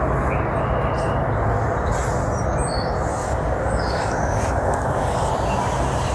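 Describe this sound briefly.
Small birds chirping briefly several times over a steady low background noise.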